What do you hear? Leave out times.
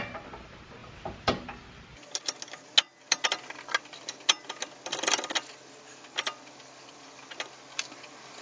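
Irregular metallic clinks, knocks and rattles of brake hardware and hand tools as a new rear brake rotor and caliper bracket are fitted to a car's wheel hub.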